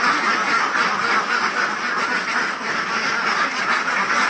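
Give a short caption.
A large flock of Pekin ducks quacking together, many overlapping calls in a continuous din.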